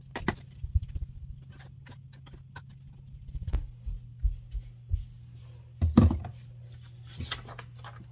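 Handling and moving-about noises: scattered knocks and soft thumps as someone gets up and sits back down, the loudest thump about five and a half seconds in, over a steady low hum.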